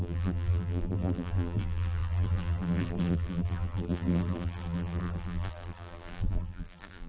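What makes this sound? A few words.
wind and water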